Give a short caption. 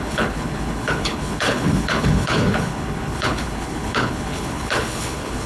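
Kitchen knife chopping boiled potatoes on a wooden cutting board.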